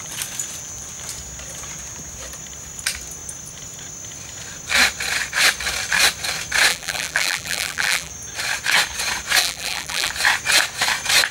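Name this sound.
hand saw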